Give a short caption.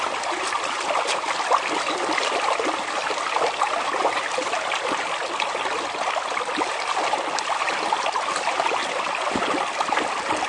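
Clothes being washed by hand in a plastic bucket: water splashing and dripping in scattered bursts over a steady rush of running water.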